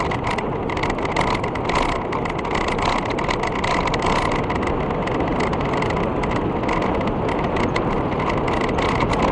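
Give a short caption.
Mountain bike riding along a paved road, heard from a camera mounted on the bike: a steady rush of tyre and wind noise with the bike rattling and ticking over the road surface.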